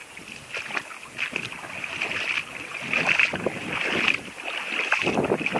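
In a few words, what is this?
wading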